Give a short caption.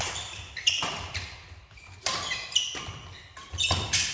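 Badminton doubles rally on an indoor court, with racket strikes on the shuttlecock, shoe squeaks on the floor and footfalls echoing in a large hall.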